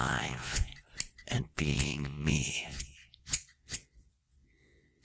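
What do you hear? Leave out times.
Scissors snipping in short, sharp cuts, scattered irregularly throughout.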